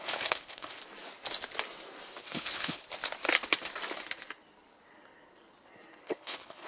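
Footsteps crunching and rustling through dry twigs, brush and loose rubble, an irregular crackling that stops about four seconds in.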